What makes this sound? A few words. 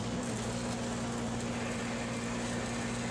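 engine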